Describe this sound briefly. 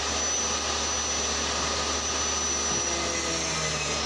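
Table saw running and ripping boards into strips. Its high whine drops in pitch as each cut loads the blade and rises back when it is through, several times.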